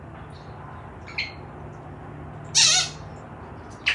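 African grey parrot calling: a short whistle about a third of the way in, a louder warbling call past the middle, and a sharp click near the end, over a steady low hum.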